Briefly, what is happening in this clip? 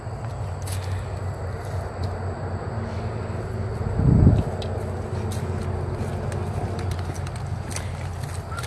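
Footsteps on a wooden boardwalk.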